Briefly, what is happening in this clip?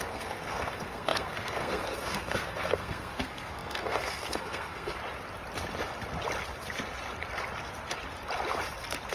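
Sea water splashing and lapping close to the microphone, in irregular small splashes.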